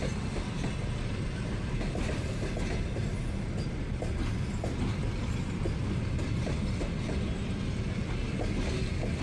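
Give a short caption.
Passenger coaches rolling past on the rails, wheels clattering over rail joints: a steady rumble broken by frequent sharp clacks.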